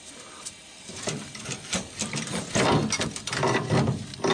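Metal clanking and rattling in uneven bursts as a cut-off steering gearbox and its mount are worked loose from a car's frame rail.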